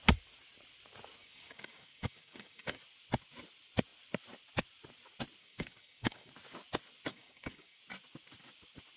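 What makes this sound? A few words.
hoe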